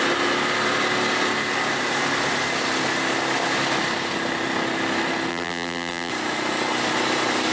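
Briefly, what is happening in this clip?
A motor vehicle's engine running steadily as it moves slowly, its pitch rising and falling gently with the revs.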